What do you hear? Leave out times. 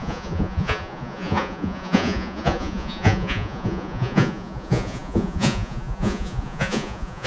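Footsteps on debris-strewn concrete stairs.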